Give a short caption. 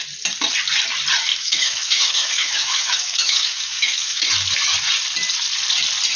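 Sliced onion frying in hot oil in a metal wok.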